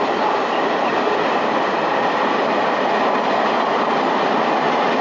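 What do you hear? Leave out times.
E300-class electric locomotive and its freight train passing.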